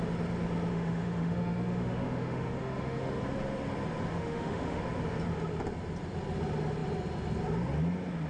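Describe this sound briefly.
Nissan R32 Skyline's turbocharged RB20DET straight-six running at low revs through a 3-inch turbo-back exhaust as the car rolls slowly.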